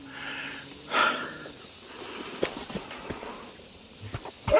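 A dog barking a few times in short separate barks.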